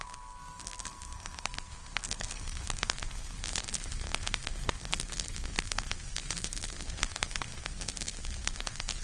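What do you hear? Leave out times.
Crackling static: a dense scatter of sharp clicks and pops over a steady low hum and hiss.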